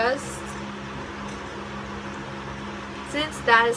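A steady low hum fills a small room, with a woman's voice speaking briefly at the start and again near the end.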